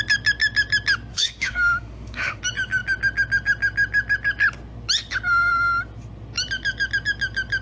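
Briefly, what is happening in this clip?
Cockatiel warbling.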